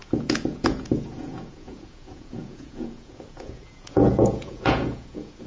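Light clicks and knocks as a USB cable is fitted into a small cylindrical portable battery, with two louder knocks about four and five seconds in.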